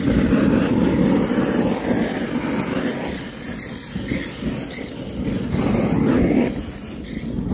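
Handheld butane torch on a gas canister blowing a steady flame onto charcoal to light it: a loud, continuous roar of burning gas that eases and swells a little as the torch moves.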